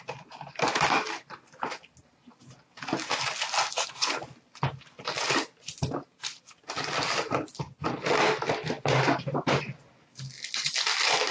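Hands tearing open a sealed cardboard hockey-card box, handling the wrapped packs inside and ripping a pack open. The sound is several bursts of tearing, rustling and crinkling with short pauses between them.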